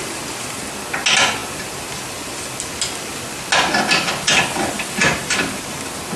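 Hand tools clicking and clanking on metal as the brake caliper's mounting bolts are worked: scattered sharp metallic clicks, the loudest about a second in, then a quick run of them between about three and five seconds in.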